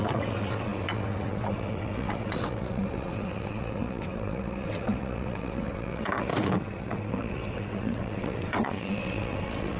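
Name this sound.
hand tool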